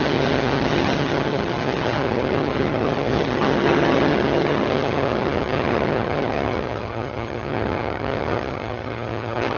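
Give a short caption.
Train passing over the steel-girder railway bridge overhead.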